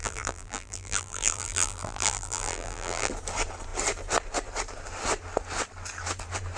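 Close-miked crunching and crackling of chunks of frozen Tartary buckwheat ice being bitten and chewed: a dense run of sharp crackles, with a steady low hum underneath.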